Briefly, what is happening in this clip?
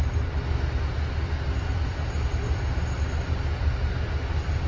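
Steady low rumble of a large car ferry under way: engine and hull noise carried through the ship.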